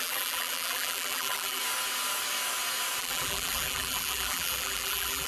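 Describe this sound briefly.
A 180 mm (7-inch) angle grinder's disc grinding into a steel knife blank cut from a tractor plow, with a steady high hiss.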